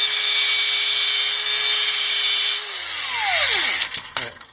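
Angle grinder grinding a seat into a steel shaft's collar so a saw blade will sit centred on it, the motor running steadily with a loud grinding hiss. A little under three seconds in it is switched off and winds down over about a second, followed by a short knock.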